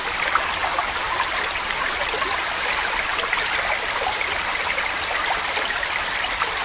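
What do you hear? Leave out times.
Steady sound of running water, like a babbling stream, with fine trickling detail and an even level throughout.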